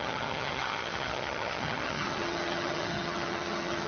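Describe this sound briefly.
Boat travel lift's engine running steadily, its pitch shifting a couple of times.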